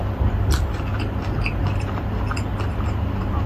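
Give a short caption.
Chewing and crunching of crispy deep-fried pork belly skin (lechon kawali), with scattered crackly crunches throughout.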